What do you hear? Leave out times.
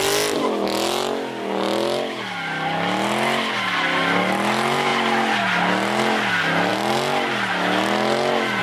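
Dodge Charger doing donuts.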